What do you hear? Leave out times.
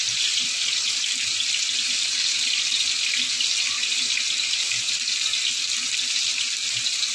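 Potato fries deep-frying in a pan of hot oil: a steady sizzle that slowly grows fainter.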